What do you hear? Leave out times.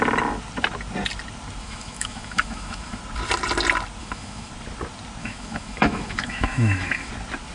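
Small, quiet sounds of someone eating and drinking: soft sips from a coffee mug, and a couple of sharp knocks as the cup and food are handled.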